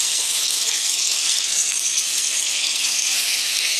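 Submerged arc welding head on a welding manipulator working along a steel plate under a bed of granular flux: a steady, loud hiss.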